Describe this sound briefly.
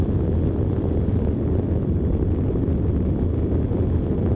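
Steady rush of airflow and propeller noise from the Synchronus Goat electric ultralight aircraft in cruising flight, heard through a wing-mounted camera, with a faint steady high whine.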